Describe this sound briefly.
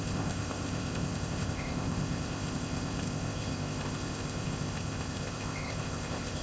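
Steady low hum of a bass boat's motor.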